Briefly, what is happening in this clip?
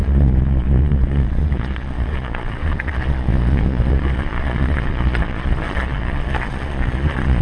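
Heavy wind buffeting on a helmet-mounted GoPro Hero 3's microphone as a mountain bike rides fast down a leaf-covered dirt trail, with occasional faint clicks and knocks from the bike over the ground.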